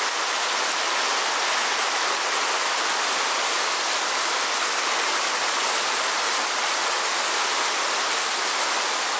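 A small, fast river rushing over rocks through a white-water riffle, a steady, even rush of water.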